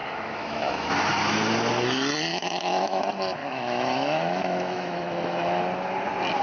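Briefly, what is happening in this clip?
Cars accelerating away one after another, their engines revving up and dropping back at each gear change, over tyre and road noise.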